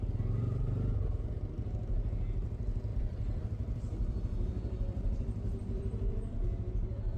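A vehicle engine running in street traffic, a steady low sound with a fast, even pulse.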